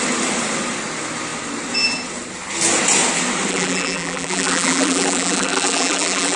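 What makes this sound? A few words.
toy car wheels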